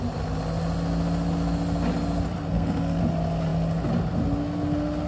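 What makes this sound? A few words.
track loader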